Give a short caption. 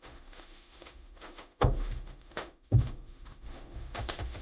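Plastic shrink wrap being slit and peeled off a cardboard box of trading cards, crackling with many sharp clicks.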